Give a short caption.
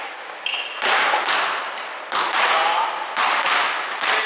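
Basketball bouncing on a hardwood gym floor, each bounce echoing around the hall, with short high squeaks of sneakers on the court several times.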